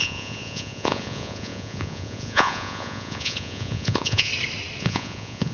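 Tennis rally on an indoor court: sharp racket-on-ball strikes and bounces every second or so, quicker near the end, with a few short squeaks of shoes on the court surface.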